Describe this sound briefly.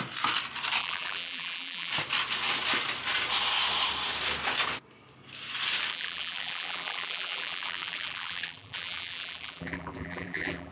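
Baking parchment rustling and crinkling as a sheet is handled, in two long, loud stretches with a brief break between.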